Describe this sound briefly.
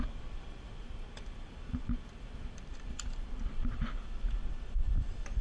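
Irregular clicking and knocking with low thumps from a ride's over-the-shoulder restraints being pulled down and locked into place.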